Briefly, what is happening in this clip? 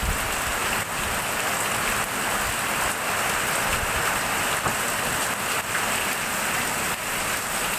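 Heavy rain falling steadily on a corrugated roof and pouring off its edge in streams.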